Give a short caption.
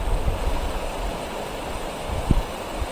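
Wind buffeting the microphone in irregular low gusts over the steady rush of a fast-flowing river's current.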